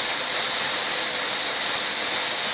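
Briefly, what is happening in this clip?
Running noise of a billet continuous casting machine in operation: a loud, steady rushing hiss with a few steady high tones running through it.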